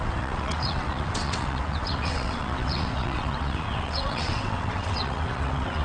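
Birds chirping in short, high calls repeated every second or so, over a steady low rumble of wind on the microphone.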